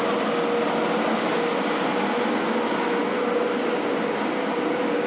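Class 92 electric locomotive departing at low speed, giving a steady electric hum on one pitch over a broad rushing noise. A few faint ticks come in the second half.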